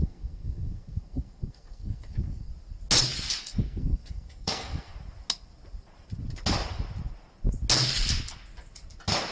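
Rifle shots on an outdoor range: about six reports of differing loudness, from a 6mm ARC rifle firing a three-shot group among other gunfire. The loudest shots, near three and a half and seven and a half seconds in, trail off in an echo.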